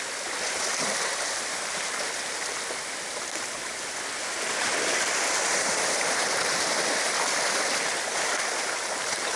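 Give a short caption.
Small waves washing up a beach.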